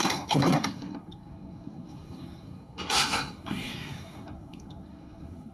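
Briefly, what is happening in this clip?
Dishes and utensils being handled at a kitchen sink.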